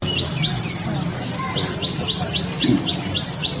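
A bird repeating a short high chirp over and over, about four times a second, over a low steady hum.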